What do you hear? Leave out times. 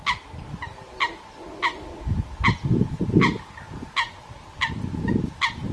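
Eurasian coots calling.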